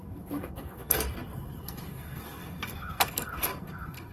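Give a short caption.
Scattered light clicks and knocks of hand tools and metal parts being handled while unfastening a heat pump condenser's fan motor.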